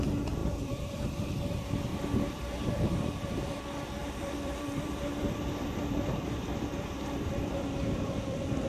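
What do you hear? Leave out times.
Sped-up audio of a bicycle ride on a paved trail.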